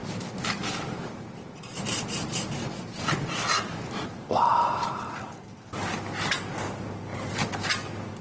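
Cleaver slicing through the crisp skin and meat of a roast leg of lamb on a plastic cutting board: a series of short rasping, crackling strokes as the crispy skin is torn open by the blade. A short ringing tone sounds about halfway through.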